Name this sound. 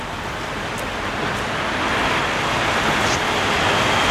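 traffic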